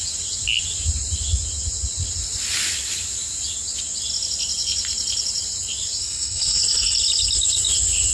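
Insects, crickets among them, chirring in a steady high-pitched chorus with rapid pulsed trills; the chorus gets louder about two-thirds of the way through.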